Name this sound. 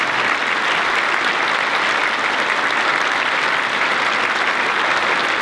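applause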